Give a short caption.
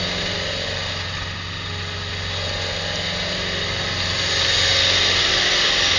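Cat 242B3 skid steer's diesel engine running and swelling as the machine drives and turns.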